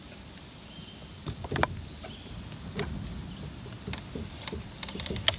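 Scattered light knocks and clicks from a just-landed smallmouth bass and tackle being handled in a kayak. They come irregularly, with a quick run of them near the end.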